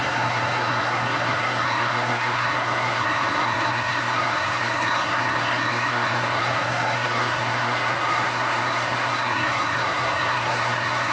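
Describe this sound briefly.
Metal lathe running steadily, its motor and gearing giving a constant hum and whine, while a 35/64-inch drill is pushed through a hole in a steel part.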